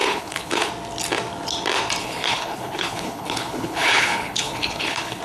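A person biting and chewing through the hard candy shell of freezer-chilled candied fruit: faint, irregular crunches.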